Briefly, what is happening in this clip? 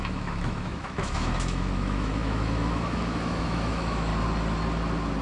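A JCB backhoe loader's diesel engine runs and revs up and down repeatedly as the machine scoops, lifts and manoeuvres with soil.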